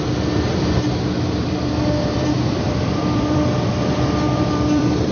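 CNC router spindle running steadily with a tapered bit cutting through solid wood.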